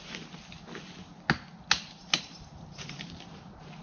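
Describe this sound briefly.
Twigs and small branches snapping: about a dozen sharp cracks at irregular intervals.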